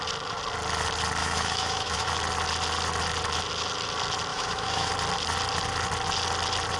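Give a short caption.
A vehicle driving along an open road at a fairly steady speed: its engine running with a steady note that drifts slightly in pitch, under a constant rush of wind and road noise on a camera mounted on the outside of the vehicle.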